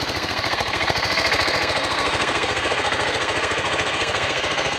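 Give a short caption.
A Zongshen 250 motorcycle engine starts abruptly and settles into a steady idle of about 2,000 rpm.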